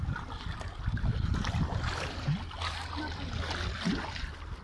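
Sea water washing against a rocky shore, with a low, fluttering rumble of wind on the microphone.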